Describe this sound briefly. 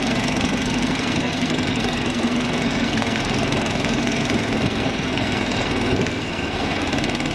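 The small gasoline engine of a SnowDog tracked snow machine running steadily under load as the machine drives across grass.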